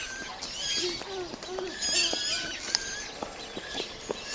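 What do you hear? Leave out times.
Wild birds singing and calling: a mix of many high chirps, whistles and short trills.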